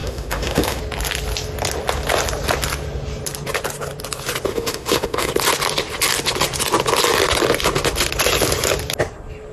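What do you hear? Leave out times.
Paper pages being flipped and handled: soft rustling of collage paper sheets.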